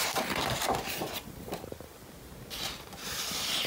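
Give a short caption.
Pages of a large photobook being turned by hand: several quiet paper rustles and slides as the sheets are lifted and laid over.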